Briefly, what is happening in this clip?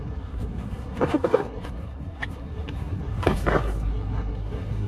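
Skateboard clattering on pavement.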